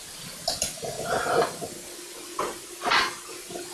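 A few faint clicks and small handling noises from a laptop mouse being operated, over quiet room tone.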